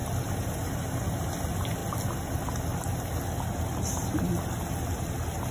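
Marinated chicken pieces shallow-frying in hot oil in a pan: a steady sizzle with scattered small crackles.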